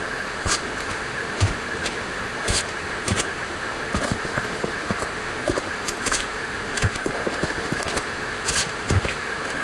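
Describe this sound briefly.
Computer keyboard typing in irregular runs of keystrokes.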